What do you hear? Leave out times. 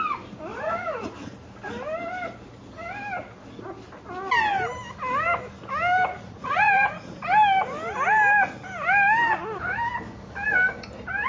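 Newborn American Staffordshire Terrier (pit bull) puppies crying.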